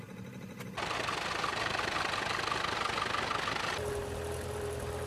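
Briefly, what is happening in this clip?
Engines of old tractors and steam engines, from three short clips cut together.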